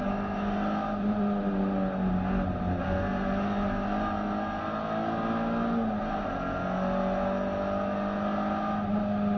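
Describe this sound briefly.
Alfa Romeo 156 GTA's 3.2-litre V6 racing at full throttle, heard from inside the stripped cabin. The engine note climbs through the revs and drops back repeatedly with gear changes and braking for corners.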